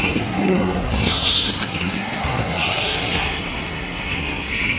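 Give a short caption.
Go-kart engine running at racing speed, heard onboard with the heavy rumble and rattle of the kart's chassis on the track, and short higher-pitched squeals now and then.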